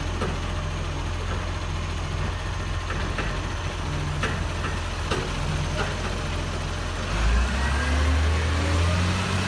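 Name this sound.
garbage truck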